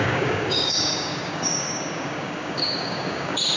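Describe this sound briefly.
A basketball bouncing a few times on a hardwood gym floor.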